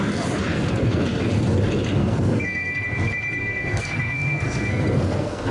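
A roomful of people sitting down together: chairs scraping and moving, with shuffling and rustling as a dense, even noise. A thin, steady high-pitched tone sounds from about two and a half seconds in to about five.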